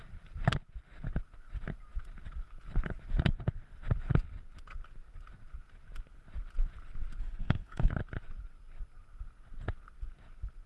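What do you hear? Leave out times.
Bicycle jolting over rough trail ground: a steady rushing noise with repeated low bumps and knocking rattles.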